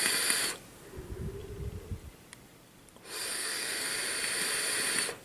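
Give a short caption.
Vape atomizer firing on a Lost Vape Paranormal DNA75C box mod.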